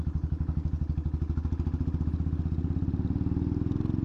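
Motorcycle engine running at low revs as the bike rolls slowly along, with a steady, evenly pulsing exhaust beat.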